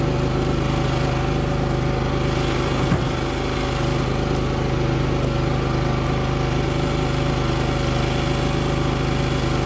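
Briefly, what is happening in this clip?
NorthStar 37-ton log splitter's engine running steadily.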